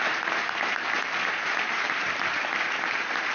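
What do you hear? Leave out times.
Audience applauding.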